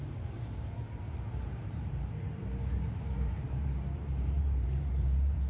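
Low engine rumble of a motor vehicle running nearby, swelling to its loudest about four and a half seconds in and easing off near the end.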